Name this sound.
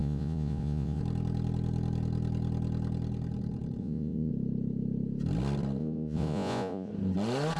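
car engine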